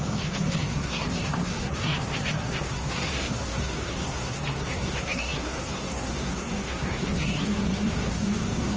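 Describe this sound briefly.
Insects trilling in a steady, high-pitched chorus, with scattered short bird chirps and a low steady rumble underneath.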